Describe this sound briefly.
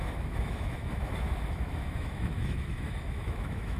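Wind buffeting the microphone over water rushing and splashing along the hull of a small wooden kite boat sailing through choppy sea.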